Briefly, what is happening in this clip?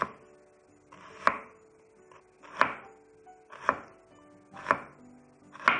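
Kitchen knife slicing a red onion on a wooden cutting board.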